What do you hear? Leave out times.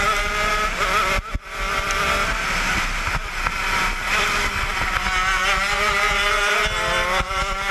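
80cc two-stroke shifter kart engine at racing speed, repeatedly revving up in rising sweeps and dropping in pitch at each gear change and lift for the corners.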